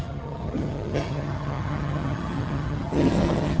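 Street traffic: a steady motor-vehicle hum and low rumble that swells louder near the end.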